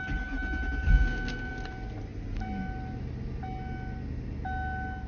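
2002 Ford Thunderbird's 3.9-litre V8 cranked and catching about a second in, then idling steadily. Over it the car's warning chime sounds, first one long steady tone and then short beeps about once a second, the chime for the open driver's door.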